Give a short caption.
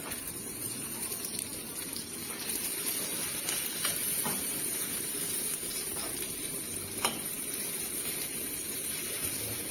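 Onion and green chilli sizzling in hot oil in an iron wok, a metal ladle stirring and scraping with scattered clicks against the pan.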